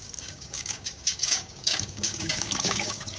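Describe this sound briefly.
Water splashing and sloshing in a stainless-steel bowl as hands rub and turn pieces of smoked fish to wash them, with small irregular splashes and knocks against the bowl.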